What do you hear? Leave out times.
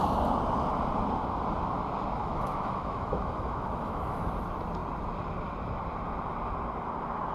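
Strong wind buffeting the microphone.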